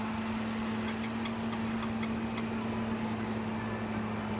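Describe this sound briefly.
Engine idling steadily, an even low hum that holds without change.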